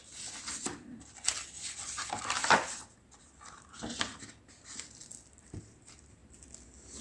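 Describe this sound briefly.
Paper pages of a book being flipped through by hand: a run of short papery swishes and flutters at irregular intervals.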